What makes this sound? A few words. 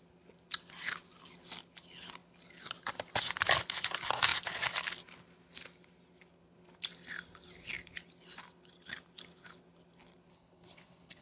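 ice chewing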